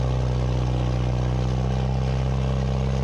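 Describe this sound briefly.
Farmtrac 6055 tractor's diesel engine running at a steady, unchanging pitch under heavy load as it pulls a weighted drag along a dirt track.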